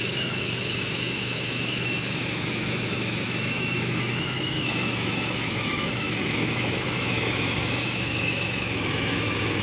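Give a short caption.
Hand tractor's small engine running steadily as it works a wet rice paddy. It grows a little louder as the machine comes closer.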